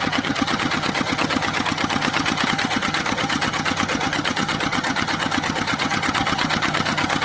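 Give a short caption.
Small engine running steadily with a fast, even chugging, driving a belt-driven puffed-snack extruder while it pushes out puffed snack sticks.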